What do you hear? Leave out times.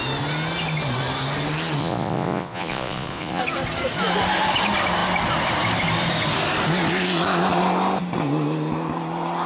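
Rally cars at full throttle on a special stage, several passes cut one after another.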